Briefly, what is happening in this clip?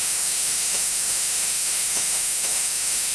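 Spice-and-onion masala paste sizzling as it fries in oil in a metal kadai: a loud, steady hiss, with a few faint scrapes of the spatula stirring it against the pan.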